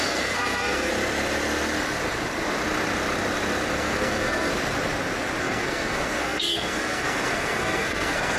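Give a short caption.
Motorcycle riding through town traffic.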